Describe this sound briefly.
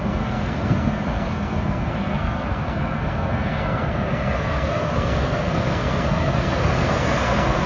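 Jet engine noise from a twin-engine airliner on final approach with its landing gear down, a steady sound growing slightly louder as it nears.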